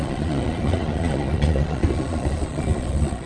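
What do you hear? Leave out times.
Metra bilevel gallery coaches rolling past close by: a steady rumble of wheels on rail.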